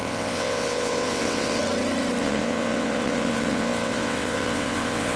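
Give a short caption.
Loram rail-vacuum track machine passing on rails.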